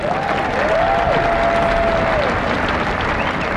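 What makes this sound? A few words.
applause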